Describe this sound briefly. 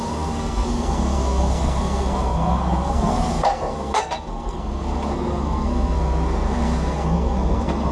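Komatsu PC160 hydraulic excavator heard from inside its cab: the diesel engine running steadily under load, with the hydraulic whine shifting in pitch as the boom and bucket dig silt and weeds from a ditch. A few sharp knocks.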